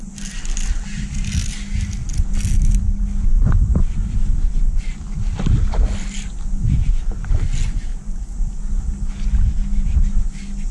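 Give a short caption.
Wind rumbling unevenly on an action-camera microphone over open water, with a steady low hum underneath and a few short knocks scattered through.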